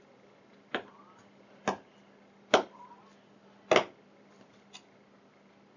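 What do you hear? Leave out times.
Sharp plastic-and-metal snaps as the plastic front and stainless steel back of a 3rd-generation Apple iPod are pressed together and its clips catch.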